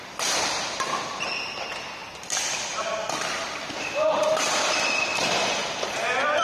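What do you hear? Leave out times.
Badminton rackets striking a shuttlecock in a rally.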